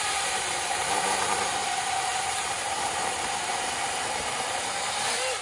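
NaTiddy 6-inch brushless cordless mini chainsaw running under load, its chain sawing through a hard oak limb about 3 inches thick, a steady whine over the chain's rasp. It stops suddenly near the end as the cut goes through.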